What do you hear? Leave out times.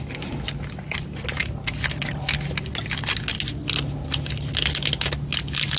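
Paper takeout bag crinkling and the foil lid of a plastic honey mustard sauce cup being peeled back, a run of quick crackles and rustles close to the microphone.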